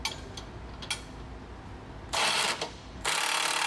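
Cordless impact wrench snugging down a suspension bolt: a few light metal clinks as the socket is fitted, then a short burst of hammering about two seconds in and a longer continuous run from about three seconds in.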